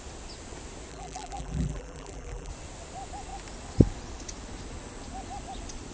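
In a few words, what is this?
bird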